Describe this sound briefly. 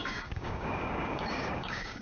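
Aerosol spray-paint can spraying a wheel in short repeated bursts of hiss.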